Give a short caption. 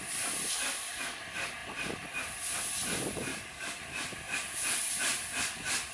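LNER A4 Pacific 60009 'Union of South Africa', a three-cylinder steam locomotive, working along at speed, heard close up from its cab side.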